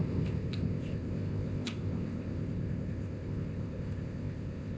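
Steady droning hum and rushing noise, with a few faint sharp clicks.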